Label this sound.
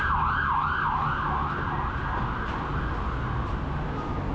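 siren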